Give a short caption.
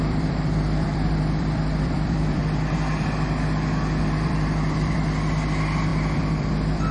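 Hitachi ZW310 wheel loader's diesel engine running steadily.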